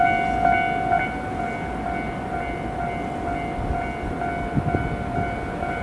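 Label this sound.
crossing bell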